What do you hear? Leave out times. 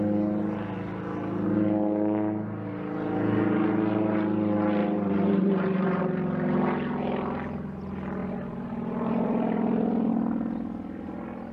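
Sukhoi Su-26M aerobatic plane in flight: its nine-cylinder M-14P radial engine and propeller drone while the pitch shifts up and down through the manoeuvres.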